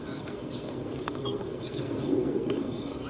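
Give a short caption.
Wild birds giving scattered short chirps and twitters over steady low background noise, with four sharp clicks along the way.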